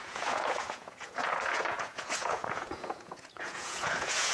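Sheets of paper rustling and being shuffled as they are handled, in irregular bursts with small clicks, loudest near the end.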